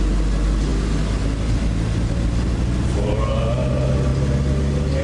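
Steady low engine and road drone heard inside a moving car's cabin; a voice joins in about two and a half seconds in.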